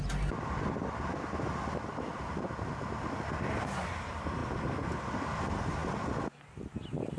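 Wind buffeting the microphone over road and engine noise from a convertible driving with its top down. It cuts off suddenly about six and a half seconds in, leaving a much quieter outdoor background.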